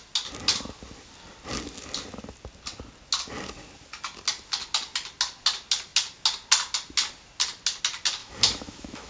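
Typing on a computer keyboard: scattered keystrokes at first, then a quick run of key clicks from about three and a half seconds in until near the end.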